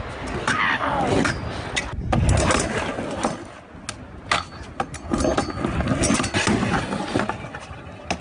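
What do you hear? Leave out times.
Stunt scooter riding on rough concrete: the wheels rumble as they roll, with a dozen or so sharp clacks spread unevenly through the stretch as the deck and wheels land on and strike the concrete.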